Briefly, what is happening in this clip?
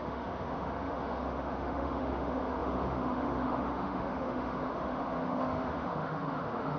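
Rockwell Commander 114 light aircraft's six-cylinder piston engine and propeller droning as it passes overhead.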